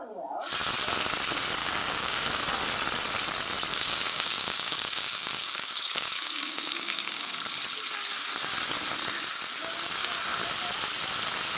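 Chopped garlic and onion frying in hot oil in a wok: a steady sizzle that starts about half a second in and carries on with raw chicken pieces in the pan.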